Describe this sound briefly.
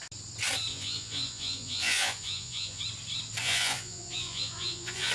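Steady, high-pitched insect chorus.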